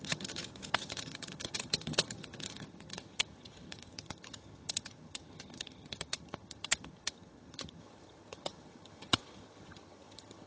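Campfire crackling, with sharp irregular pops from the burning wood, thick in the first few seconds and thinning out later.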